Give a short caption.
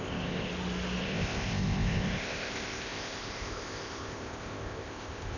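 Steady rain falling, with scattered small drips and taps.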